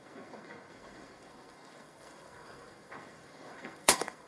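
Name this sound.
air rifle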